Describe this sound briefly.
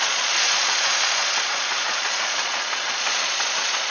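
Old wooden threshing machine running.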